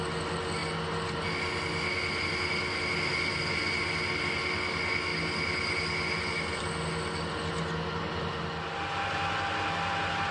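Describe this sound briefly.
Metal lathe running with its chuck spinning.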